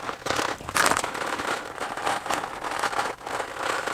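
Plastic bag of shredded mozzarella crinkling and rustling as it is shaken out over the pasta, in a run of irregular crackles.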